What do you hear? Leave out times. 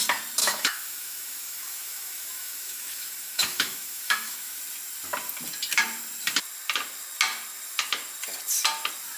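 Chopped vegetables sizzling gently in olive oil in a pot as they sweat without browning.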